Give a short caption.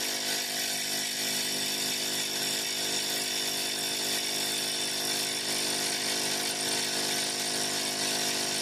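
CNC milling machine with a 10 mm end mill cutting an aluminium block, giving a steady multi-tone whine over cutting noise.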